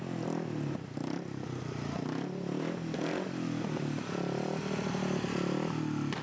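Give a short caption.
Speedway motorcycle's single-cylinder engine running and being revved up and down.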